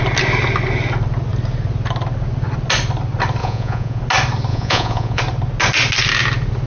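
LEGO flick-fire missiles being flicked from a plastic model's gun turrets: a series of sharp plastic clicks, about half a dozen, starting about two and a half seconds in and coming close together near the end.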